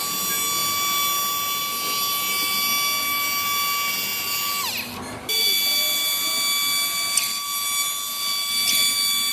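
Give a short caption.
Handheld electric power tool, drill-like, running with a steady high whine.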